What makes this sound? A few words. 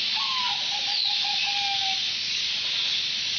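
zebra dove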